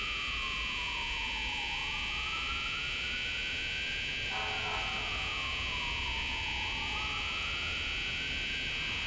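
An emergency vehicle siren wailing slowly, sliding down and back up about every four to five seconds, over the steady high drone of a cicada chorus in the trees. A low rumble runs underneath.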